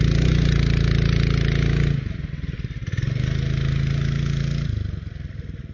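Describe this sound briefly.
A 196cc single-cylinder OHV engine on a mini off-road buggy revving in repeated bursts as the buggy drives over dirt mounds, easing off between bursts.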